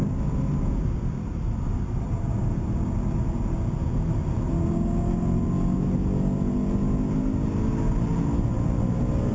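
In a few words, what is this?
car engine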